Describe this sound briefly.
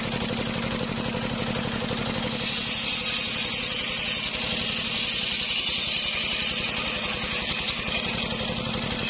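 Engine-driven home-built circular sawmill running steadily, its big blade cutting through mahogany: a constant engine drone with the hiss of the blade in the wood over it.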